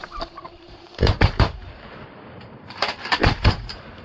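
Shotguns fired at passing ducks: several sharp blasts in two quick clusters, about two seconds apart, from more than one gun.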